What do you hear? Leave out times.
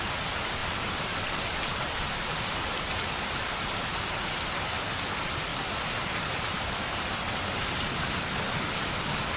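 Steady rain falling.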